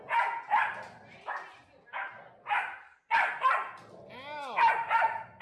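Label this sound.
dog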